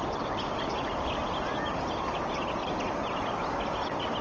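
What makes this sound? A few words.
ambient noise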